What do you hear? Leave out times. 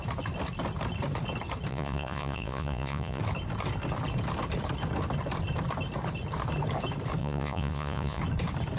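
A pair of cart horses' hooves clip-clopping on a dirt track as they pull a horse-drawn cart, with a steady low rumble underneath.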